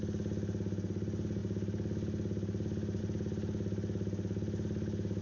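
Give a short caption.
Honda Sonic 125 motorcycle engine running through an aftermarket OPBR exhaust with a mesh-baffle tip, a loud open exhaust note.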